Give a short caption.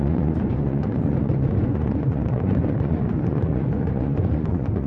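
A rapid barrage of aerial fireworks shells bursting, their booms running together into a continuous rumble, with faint crackling over the top.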